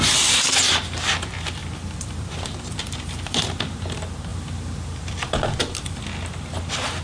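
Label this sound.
laptop parts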